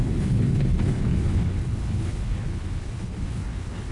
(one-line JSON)
{"title": "tamtamART.Taipei - Thunderstorm", "date": "2013-06-23 16:49:00", "description": "Thunderstorm, Indoor, Near the main door, Microphone placed on the ground, Sony PCM D50 + Soundman OKM II", "latitude": "25.05", "longitude": "121.52", "altitude": "24", "timezone": "Asia/Taipei"}